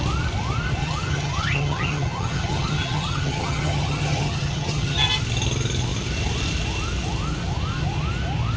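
A siren sounds in rapid rising sweeps, about three a second and evenly repeated, over a steady low rumble of traffic.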